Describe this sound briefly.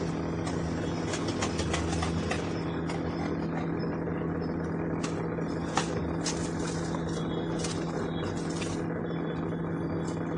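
Scissors snipping through a thin cardboard biscuit box.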